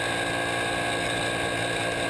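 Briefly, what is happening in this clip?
Caged racing kart's engine running hard at speed, heard from on board, its pitch drifting gently up and down as the kart goes through the corners.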